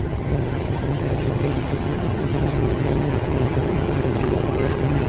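Pedestrian-street ambience with a low, fluctuating rumble of wind on the microphone and passers-by talking. A faint steady hum enters about halfway.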